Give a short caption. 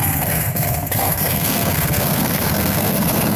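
The chopper's 113-cubic-inch Ultima El Bruto V-twin engine running loud.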